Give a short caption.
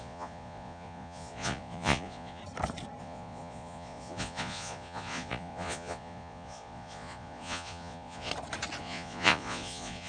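Paper rustling and light taps as the pages of a CD album's photo booklet and its cardboard packaging are handled and turned, in irregular short bursts over a faint steady hum.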